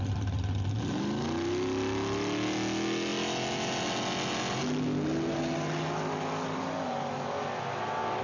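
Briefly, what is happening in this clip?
Two drag-racing pickup trucks, one of them turbocharged, idling loudly side by side at the starting line.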